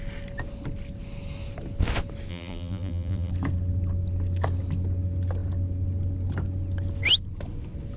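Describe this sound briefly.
Baitcasting rod and reel cast with a swish, the spool whirring down as the line goes out.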